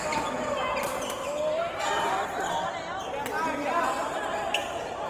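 Badminton rally in a large hall: sharp racket strikes on the shuttlecock, the loudest about four and a half seconds in, echoing in the hall, with voices alongside.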